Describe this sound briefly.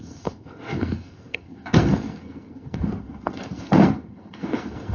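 Handling noise on a phone's microphone: rustling and a few knocks as the phone is moved about and things are handled.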